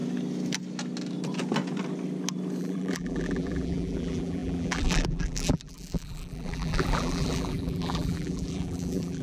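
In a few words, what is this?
trolling motor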